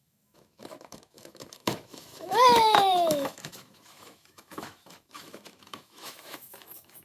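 Cardboard and plastic packaging of a toy airplane box crinkling and tearing as it is opened by hand, in many small crackles. About two and a half seconds in comes one brief, loud, falling squeal.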